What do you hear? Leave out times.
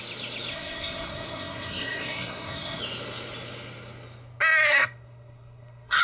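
Birds calling.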